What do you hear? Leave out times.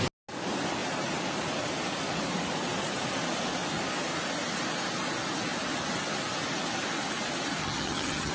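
Floodwater rushing down a street, a steady dense noise of fast-flowing water.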